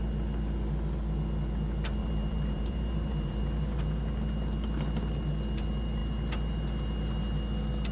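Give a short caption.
Kubota SVL90 compact track loader's diesel engine running steadily as it pushes a grader box attachment across the dirt pad, with occasional light clicks and a faint high steady whine.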